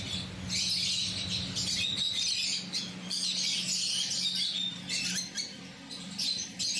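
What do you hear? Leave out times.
Budgerigars chattering, a dense, continuous mix of high-pitched chirps and squawks.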